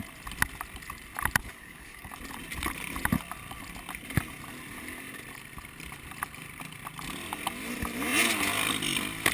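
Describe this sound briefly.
Off-road vehicle engine revving up and down repeatedly as it is driven over rough terrain, with frequent knocks and rattles from the ride.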